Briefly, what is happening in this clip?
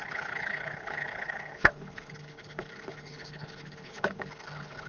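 Graphite pencil shading on paper.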